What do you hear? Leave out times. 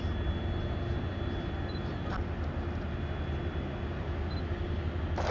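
Steady low rumble of boat engines on the water.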